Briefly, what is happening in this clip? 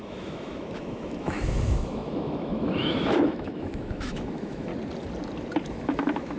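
Water splashing and dripping from a hand-thrown cast net as it is lifted out of a stream and emptied over a bucket, over the steady rush of the stream.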